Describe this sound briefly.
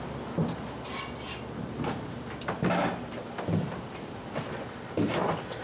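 Scattered light knocks and metallic clinks of metal tools and parts being handled in a workshop.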